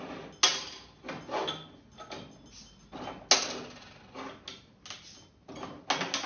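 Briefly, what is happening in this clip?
Small 210 mL glass Corona beer bottles being opened and handled on a table: a series of clicks and glass clinks as metal caps come off and bottles are set down.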